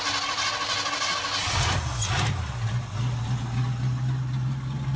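Ford 302 V8 being cranked over by its starter with a steady whine. It fires about two seconds in, runs unevenly for a moment, then settles into a steady low idle through nearly open headers.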